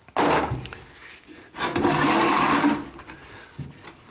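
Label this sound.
transmission teardown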